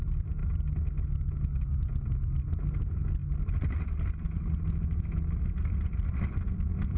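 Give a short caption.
Race car's engine running hard under throttle, heard from inside the cabin, its pitch stepping and gliding up and down as the driver works the throttle and gears.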